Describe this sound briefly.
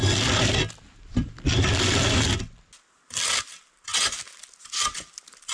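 Hand tools working wood: four long rasping strokes.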